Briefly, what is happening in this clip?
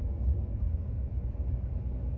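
Steady low rumble of a coach running along a wet highway, heard from inside at the front of the bus: engine and tyre noise with no change in pace.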